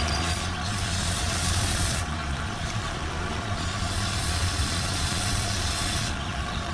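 Aerosol insecticide can hissing as it is sprayed into a yellow jacket entry hole, in two long bursts: one at the start and a second from about three and a half seconds in that stops sharply.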